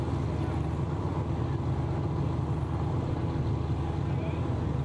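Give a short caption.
Steady low rumble of vehicle engines running.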